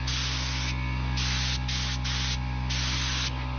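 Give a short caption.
Compressed air hissing through a gravity-feed paint spray gun as red paint is sprayed, the hiss cutting off briefly again and again as the trigger is let go between passes. A steady low hum runs underneath.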